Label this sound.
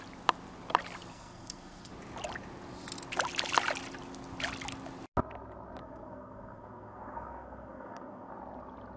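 fish splash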